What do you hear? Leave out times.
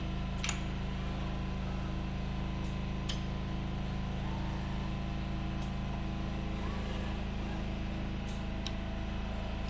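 Mitsubishi RV-2AJ robot arm and its Festo assembly station running a program.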